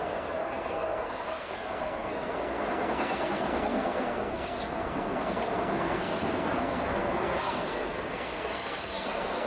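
Freight train of autorack cars rolling past, a steady rumble and rattle of wheels on the rails with high-pitched wheel squeal that comes and goes.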